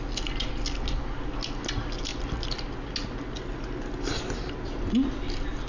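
Close-up mouth sounds of people eating chicken and rice by hand: wet, irregular chewing and lip-smacking clicks, with a brief hum about four and a half seconds in.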